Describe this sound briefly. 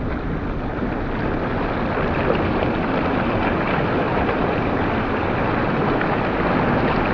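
Steady outdoor wind and water noise, an even hiss with no distinct engine tone, growing slowly louder.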